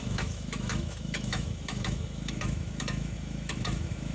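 A generator engine running steadily, with a quick, uneven series of sharp clicks over it, about three a second, that stop near the end.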